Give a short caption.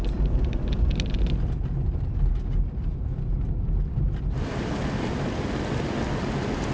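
Wind buffeting a hood-mounted microphone over the low rumble of a Jeep Gladiator Rubicon driving a dirt trail.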